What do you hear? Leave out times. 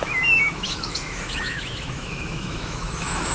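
Seaside ambience.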